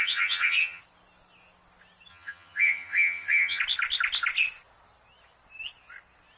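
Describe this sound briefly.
A songbird singing.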